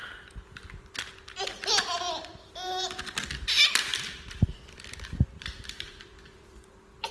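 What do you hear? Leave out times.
Baby laughing in short, high-pitched bursts.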